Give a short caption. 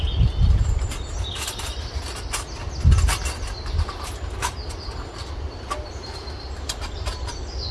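Small woodland birds chirping and trilling off and on, with scattered sharp clicks and knocks as a small folding metal camp stove is unfolded and set down on a stone.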